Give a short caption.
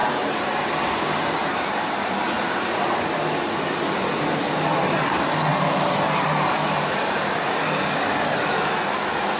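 Miele Boost CX1 bagless canister vacuum running steadily while its Parquet Twister floor nozzle is pushed over a tiled floor.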